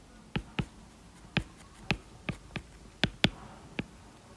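Stylus tapping on a tablet screen while handwriting a word: about a dozen short, faint, irregularly spaced clicks.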